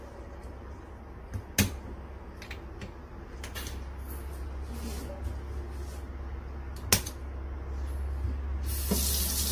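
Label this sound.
faucet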